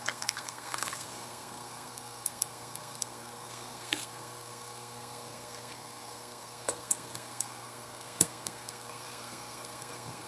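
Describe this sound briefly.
Light metallic clicks and taps of a hex key working bolts into a painted steel shaft box, in small irregular clusters, over a faint steady hum.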